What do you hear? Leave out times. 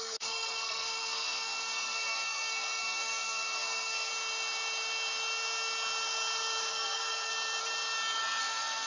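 CNC milling machine spindle and end mill cutting aluminium: a steady whine held at a constant pitch over the hiss of the cut.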